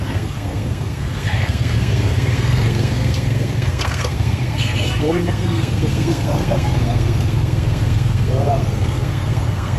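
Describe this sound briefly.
Outdoor market ambience.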